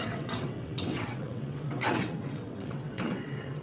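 A metal spatula stirring thick cooked fenugreek greens in a metal pan, scraping against the pan about five times at an uneven pace.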